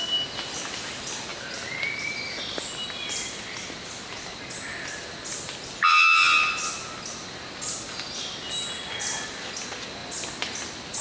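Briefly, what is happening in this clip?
Male three-wattled bellbird calling with two loud notes.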